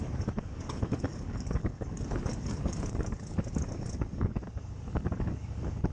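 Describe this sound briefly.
Wind buffeting a motorcycle rider's microphone at road speed: a heavy, irregular low rumble from riding in the open air.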